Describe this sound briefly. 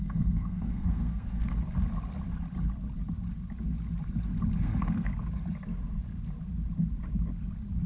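Wind buffeting the microphone of a sail-rigged outrigger kayak under way on choppy sea, with water splashing and slapping around the hulls.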